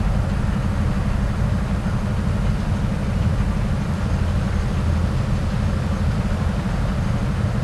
Colchester, Essex, UK - Colchester depot during the day
Military depot in Colchester